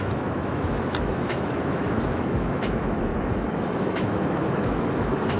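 Steady rush of city traffic mixed with wind on the microphone beside a concrete canal, with faint, irregular light ticks scattered through it.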